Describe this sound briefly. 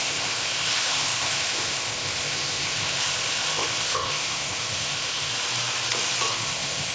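Sliced Napa cabbage sizzling steadily in oil in a ceramic nonstick pan as it is stir-fried with a wooden spatula.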